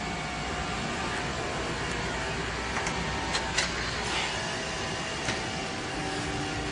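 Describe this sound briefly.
Liebert computer-room air-conditioning unit running: a steady rush of air from its blower with a hum underneath, and a few short clicks.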